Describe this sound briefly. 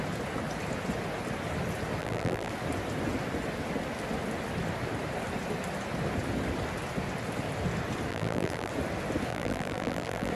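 Steady rainfall.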